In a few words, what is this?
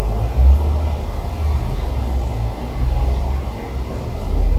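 rumble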